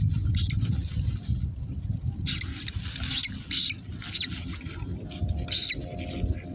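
Thin, high peeps at irregular intervals from a newly hatched rail chick (perlung) in its nest, over low rustling and handling noise from the dry-grass nest.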